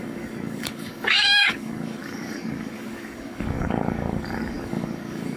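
A black kitten purring steadily, with one short high-pitched meow about one and a half seconds in. About three and a half seconds in, a louder low rumble sets in.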